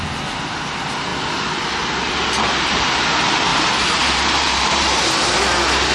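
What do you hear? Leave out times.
A van drives past close by.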